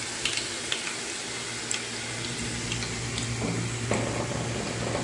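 Mutton kola urundai deep-frying in oil on a low flame: a faint sizzle with scattered small pops and ticks, the quiet bubbling that shows the balls are nearly cooked through. A few duller knocks come near the end.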